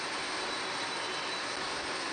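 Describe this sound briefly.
Airliner engines running with a steady whine over a full rush of noise.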